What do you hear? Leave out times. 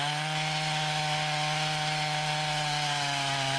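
Stihl 661 two-stroke chainsaw on an Alaskan chainsaw mill, running at full throttle while ripping a slab lengthwise through an oak log.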